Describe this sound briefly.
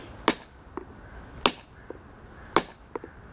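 Steel hand hammer striking a granite block along a marked split line.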